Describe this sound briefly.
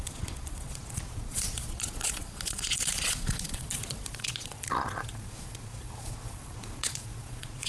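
Close-miked eating of noodles: irregular chewing, biting and wet mouth sounds from chopstick-fed bites.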